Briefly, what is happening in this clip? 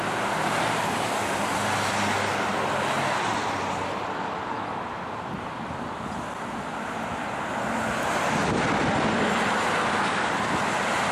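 Fire trucks' diesel engines running as they drive past on a busy road, with steady traffic noise.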